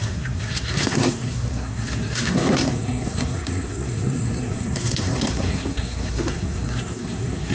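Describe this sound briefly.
Shallow water in a small tub sloshing and splashing in a handful of separate bursts.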